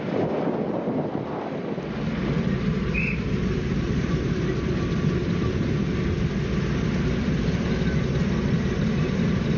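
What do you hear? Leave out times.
Class 08 diesel shunter's English Electric six-cylinder engine idling steadily.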